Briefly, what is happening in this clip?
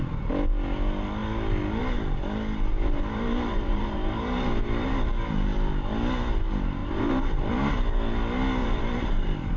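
Dirt bike engine revving up and down over and over as it is ridden.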